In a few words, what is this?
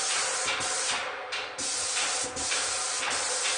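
paint sprayer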